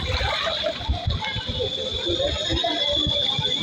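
Lake water sloshing and splashing, with indistinct voices and a steady high-pitched buzz behind.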